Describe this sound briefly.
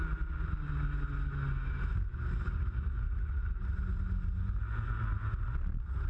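Racing kart engine heard onboard, revving up and down: its pitch climbs several times and falls back again. A heavy low rumble runs under it.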